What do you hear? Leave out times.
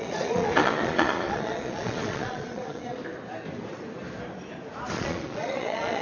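Voices shouting at ringside during an amateur boxing bout, with a few sharp thuds of gloved punches landing.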